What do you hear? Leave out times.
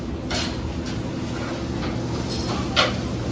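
Restaurant kitchen clatter: scattered knocks and clinks of utensils, dishes and cupboards over a steady low hum of kitchen equipment.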